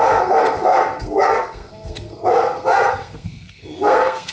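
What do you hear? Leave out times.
A dog barking, loud and close, in about five bouts of quick barks with short pauses between them.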